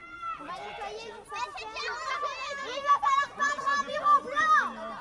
Court-St.-Étienne, Belgique - Scouting
Scouts will begin a citizen action : they will clean the village from the garbages in the woods. Before activity, they scream the rallying songs.
Court-St.-Étienne, Belgium, April 2016